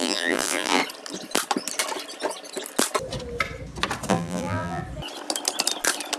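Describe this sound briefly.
Brad nailer firing nails through trim moulding into a bookcase: a string of sharp single shots.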